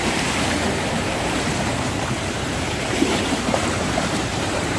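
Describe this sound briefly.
Small sea waves washing over a rocky seawall and draining back between the stones.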